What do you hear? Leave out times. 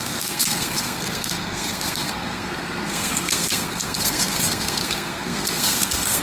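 Folded paper triangle units of a 3D origami model rustling and clicking as they are handled and slotted together: scattered small crisp ticks and rustles over a faint steady hum.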